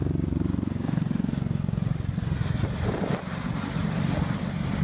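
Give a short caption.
Two Bell Boeing V-22 Osprey tiltrotors flying low overhead, their proprotors and turboshaft engines sounding loud and steady with a low, many-toned drone.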